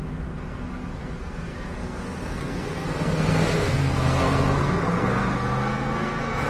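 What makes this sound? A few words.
locomotive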